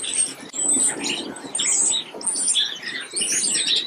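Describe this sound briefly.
Small songbirds chirping and twittering: a dense stream of high, thin, quick calls, several birds overlapping one another.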